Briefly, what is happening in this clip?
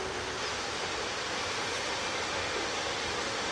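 Steam locomotive approaching along the line, a steady rushing noise from it that grows gradually louder as it draws nearer.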